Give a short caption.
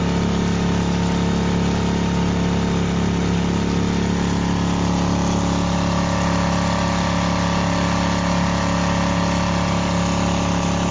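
Sail F 2.5 single-cylinder four-stroke outboard motor (a Yamaha F 2.5 clone) running steadily, driving an inflatable boat.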